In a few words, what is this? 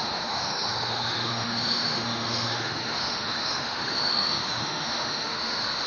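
crickets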